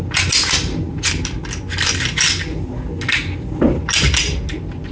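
Pistol being cleared by hand: a scattering of sharp mechanical clicks and clacks from the gun's parts being worked, busiest about four seconds in.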